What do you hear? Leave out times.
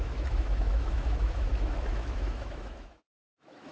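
Flowing river water.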